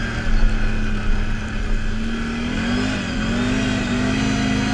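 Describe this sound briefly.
Can-Am ATV engine running under throttle as it is ridden, its revs rising and falling again and again, with wind buffeting the helmet-mounted microphone.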